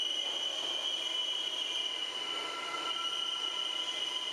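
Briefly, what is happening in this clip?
New York City subway R142A train pulling into a station and braking, its running noise growing louder.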